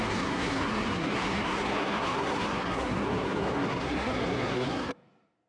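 Supercharged SVT Lightning pickup's 5.4-litre V8 running hard at a steady engine speed, loud and dense with track noise. It cuts off abruptly about five seconds in.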